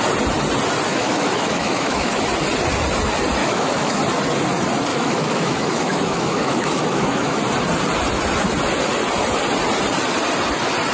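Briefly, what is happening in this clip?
River rapids rushing over rocks.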